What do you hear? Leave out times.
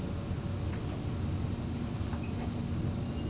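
Interior of an electric MRT train braking into a station.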